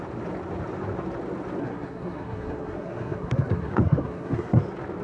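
Thunder over steady rain: a low rumble swells late on, with two sharp loud cracks less than a second apart.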